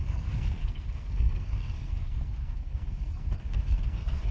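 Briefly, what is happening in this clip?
Wind buffeting the microphone: a heavy, uneven low rumble with no distinct sound above it.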